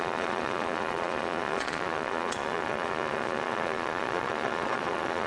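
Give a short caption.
Warner & Swasey 1A saddle-type turret lathe running under power, a steady mechanical hum and whine from its motor and gearing.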